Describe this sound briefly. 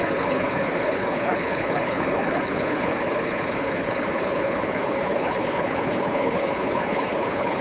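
Coach bus idling: a steady, unchanging engine hum with a constant tone running through it.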